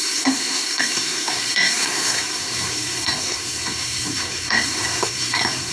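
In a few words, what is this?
stirring spoon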